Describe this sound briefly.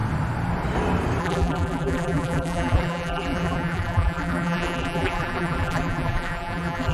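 A red latex balloon being blown up by mouth, breath rushing into it, over a steady low rumble.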